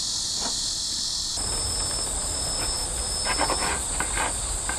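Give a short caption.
Dense chorus of insects, a steady high-pitched shrill that shifts abruptly in pitch several times.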